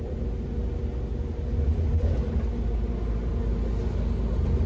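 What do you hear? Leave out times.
Scania CN230UD double-decker bus's five-cylinder diesel engine heard from inside the bus, running under load with a heavy low rumble.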